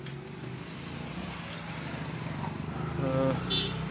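A motor vehicle's engine running steadily, growing louder for about four seconds and then easing off, as if passing close by. A brief voice and a light metallic clink come near the end.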